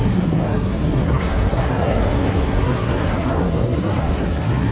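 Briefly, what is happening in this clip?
Strong airflow rushing and buffeting over the microphone of a camera carried in fast flight, a loud, steady rumble that surges irregularly.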